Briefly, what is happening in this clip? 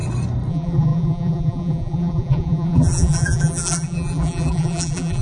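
Wire whisk stirring a thin liquid in a stainless steel saucepan, with continuous swishing and frequent light clinks and scrapes of the wires against the pan's sides and bottom. The liquid is a cocoa, butter and evaporated-milk mixture being heated toward a low boil.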